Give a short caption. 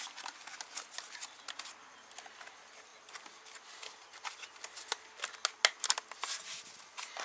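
Irregular clicks, taps and rustles of plastic parts and a car's wiring harness being handled and pressed into place.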